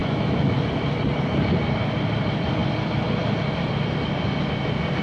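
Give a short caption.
Fishing boat's engine running steadily under way, a constant low drone with the rush of water and wind around the hull.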